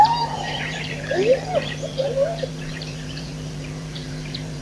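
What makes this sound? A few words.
hyena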